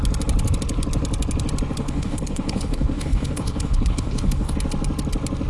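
Boat's outboard motor running steadily at trolling speed, with one sharp thump about halfway through.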